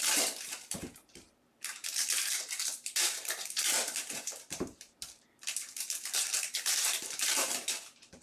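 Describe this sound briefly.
Foil wrappers of trading-card packs crinkling and tearing as the packs are torn open and handled.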